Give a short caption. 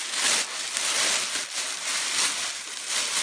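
Tissue paper rustling and crinkling irregularly as hands dig through it in a gift box.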